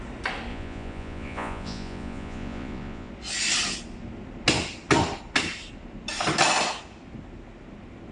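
Butchering on a cutting board: three sharp knocks, with a short scraping rush before and after them, as a whole pig carcass is cut and handled. Under it runs a steady low hum from the refrigerated butcher room.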